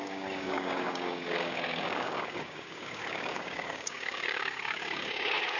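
Propeller aircraft engine droning as a smoke-trailing aerobatic plane flies past, its pitch sinking slightly before it fades about two seconds in. After that there is only a steady rush of wind and outdoor noise.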